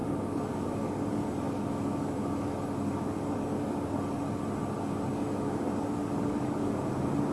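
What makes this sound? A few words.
motor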